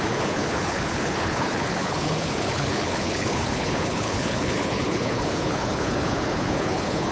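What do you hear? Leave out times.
Shallow stream rushing and splashing over rocks: a steady wash of running water.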